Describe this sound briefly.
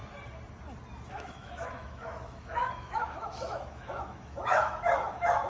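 A dog vocalising off and on.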